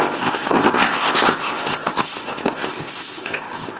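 Foil trading-card pack wrappers and cardboard being handled, crinkling and crackling, with a few sharper clicks in the first second and a half and softer rustling after.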